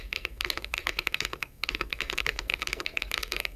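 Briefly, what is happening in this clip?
Typing on a compact 65% mechanical keyboard with tactile switches: fast, dense keystrokes.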